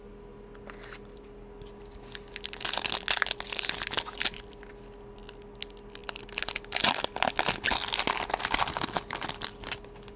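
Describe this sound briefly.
A Magic.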